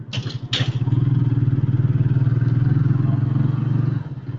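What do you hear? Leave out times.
Yamaha Vixion's single-cylinder four-stroke engine running at low speed while the motorcycle rolls slowly.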